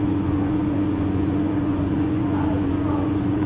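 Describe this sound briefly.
Steady hum holding one constant low-middle pitch over an even hiss.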